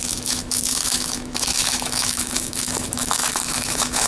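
Chupa Chups lollipop wrapper, a printed film over a thin clear plastic layer, crinkling and tearing in a run of irregular crackles as fingers peel it off the candy.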